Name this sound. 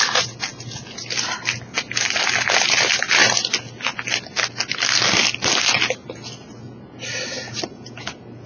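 foil wrapper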